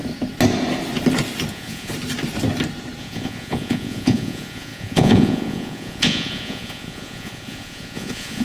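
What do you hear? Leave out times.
Plastic trim clips and cover plates being pried and unclipped by hand from a Toyota RAV4's rear body.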